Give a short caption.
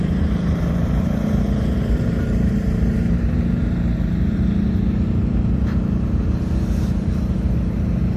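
SDMO 480 kVA diesel generator's Volvo six-cylinder engine running steadily at a constant speed.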